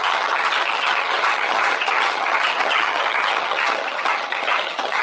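Audience applauding: many people clapping together, a steady dense patter of hand claps.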